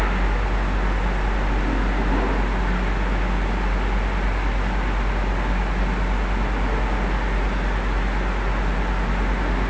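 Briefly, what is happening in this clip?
Steady low electrical hum with hiss: the background noise of the recording setup, with no other sound standing out.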